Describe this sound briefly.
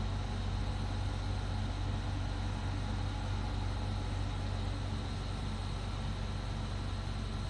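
Diesel engines of an Alstom Régiolis bi-mode regional train running steadily while the train stands at the station, a continuous low hum.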